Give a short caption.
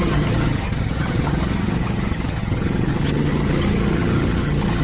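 Trials motorcycle engine running at low revs as it rides down a rocky track, with loose stones crunching and knocking under the tyres.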